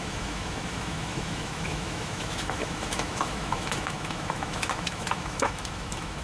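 Close-miked mouth sounds of a person chewing grilled chicken with the mouth closed: scattered small wet clicks and smacks, a couple of them louder, over a steady hiss.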